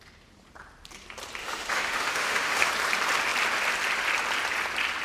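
Concert-hall audience applauding: the clapping starts about half a second in, quickly swells, holds steady, then dies away near the end.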